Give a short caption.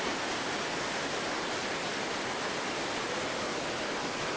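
Loud, steady rush of big whitewater rapids, an unbroken roar of churning river water with no let-up.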